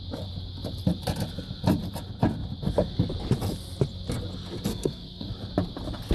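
Irregular small clicks, knocks and scrapes of hands working and wiggling the stuck plastic fittings on top of a car's fuel pump module, trying to work them free.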